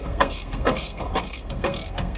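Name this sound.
ratchet wrench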